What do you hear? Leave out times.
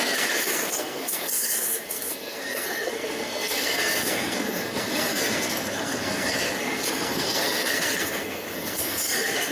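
Double-stack intermodal freight train rolling past close by: a steady rumble of steel wheels on the rails.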